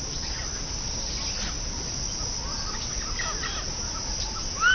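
Savanna ambience: a steady, high-pitched insect drone, with scattered faint bird chirps and a louder burst of bird calls near the end.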